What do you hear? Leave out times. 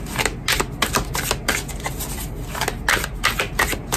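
A deck of tarot cards being shuffled by hand: an irregular run of quick, sharp card snaps and slaps, coming in clusters.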